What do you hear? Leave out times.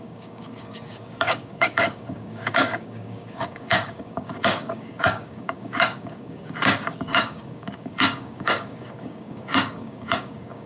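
Kitchen knife knocking on a wooden chopping board while cutting a carrot, in sharp, separate strokes.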